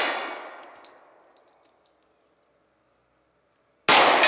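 Two shots from a Glock 20 10 mm pistol firing 230-grain hard-cast bullets through a Lone Wolf barrel, about four seconds apart. The first is already ringing away as the sound begins, and each report rolls off over a couple of seconds.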